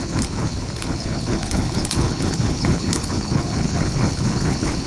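Wood fire crackling in a metal fire pit: irregular sharp pops and snaps over a low rumble that drops away about five seconds in.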